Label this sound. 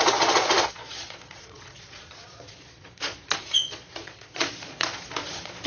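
money counter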